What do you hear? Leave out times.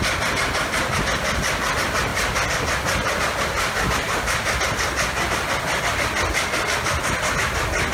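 Narrow-gauge train under way behind K-36 class 2-8-2 steam locomotive No. 481, heard from an open gondola car: a fast, steady clatter of wheels on the rails mixed with the locomotive working.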